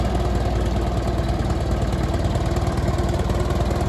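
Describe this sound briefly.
Vintage tractor engine running steadily at a low, even speed, with a knocking beat.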